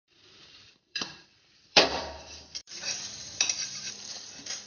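Sabudana and raw-potato cheela sizzling in oil in a pan, with scraping and stirring in the pan and a sharp clank of metal on the pan about two seconds in. The sound comes in short pieces that break off abruptly.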